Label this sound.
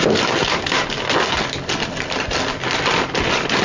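plastic bag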